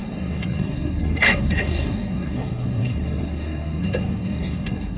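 Metal parts of a sway bar link end clicking as it is fitted through the control arm: one sharp click about one and a half seconds in, a smaller one right after and a faint tick later, over the steady low drone of a lawn mower engine running.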